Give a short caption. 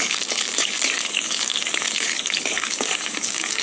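Dried red chillies and black cumin seeds sizzling and crackling in hot mustard oil in a steel kadai as they are stirred.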